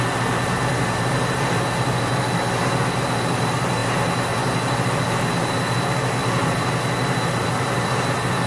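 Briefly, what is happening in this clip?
Hand-held gas torch flame burning with a steady rushing noise while it heats a brass radiator tank to flow solder under a bracket.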